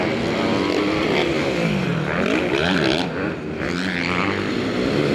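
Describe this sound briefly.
Several motocross bikes racing past, their engines revving up and down with pitches rising and falling over one another.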